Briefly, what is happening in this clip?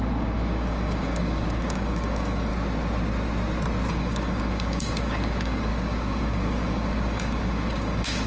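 Scattered light clicks and taps of fingers working small screws and a carbon fibre grille insert against a car's plastic front grille, over a steady low background hum.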